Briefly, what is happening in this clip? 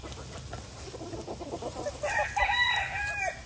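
Backyard chickens clucking and calling off and on.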